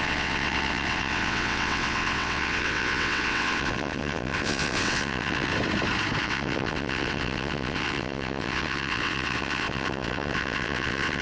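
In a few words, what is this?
truck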